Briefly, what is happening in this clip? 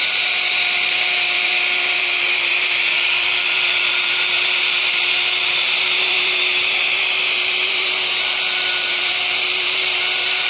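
Electric plunge router running steadily at high speed, its bit cutting into a wooden panel: a constant motor whine with a hiss of cutting over it.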